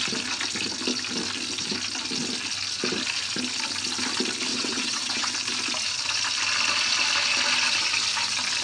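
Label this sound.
frying oil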